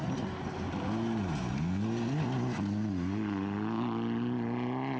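Rally car's engine revving hard as it passes, the pitch falling and climbing again and again as the driver lifts off and gets back on the throttle, over the hiss of gravel thrown by the tyres. The sound drops away abruptly near the end.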